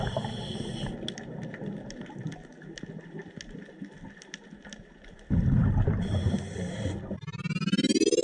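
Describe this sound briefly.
Scuba diver breathing through a regulator, heard by an underwater camera.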